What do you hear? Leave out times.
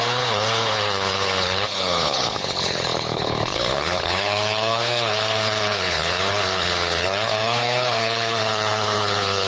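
Stihl 070 two-stroke chainsaw running at full throttle while ripping lengthwise through a large log. The engine pitch sags under the load of the cut and recovers again and again.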